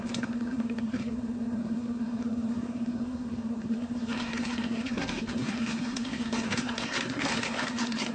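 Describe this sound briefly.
Shredded cheese being sprinkled by hand over scrambled eggs in a skillet.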